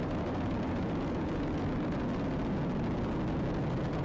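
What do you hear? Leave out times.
Space Shuttle Discovery's solid rocket boosters and main engines firing during liftoff and climb: a loud, steady rocket roar with a deep rumble, holding level throughout.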